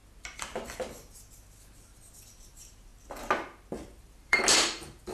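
Small wooden offcuts knocking and clattering against each other and on a wooden workbench as they are sorted through and set down: a few scattered sharp knocks, the loudest near the end.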